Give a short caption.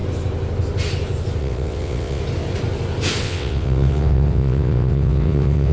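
2013 New Flyer XD40 diesel city bus heard from inside.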